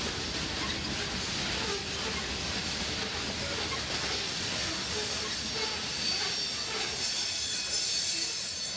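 Freight train of covered hopper cars rolling past: steady rumble and rattle of steel wheels on the rails, with a thin high wheel squeal joining in about halfway through.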